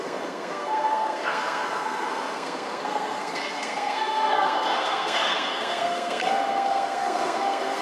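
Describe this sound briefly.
Indistinct voices echoing in a large indoor riding hall.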